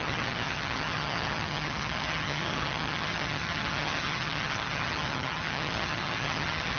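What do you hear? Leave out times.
Side-by-side utility vehicle's engine running under way, its pitch rising and falling with the throttle, over a steady hiss.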